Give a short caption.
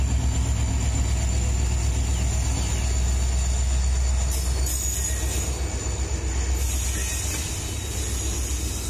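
Diesel-hauled passenger train passing close by, with a loud, steady low rumble.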